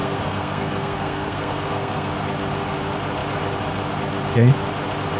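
Steady low background hum of room tone, even and unchanging, with faint steady tones in it.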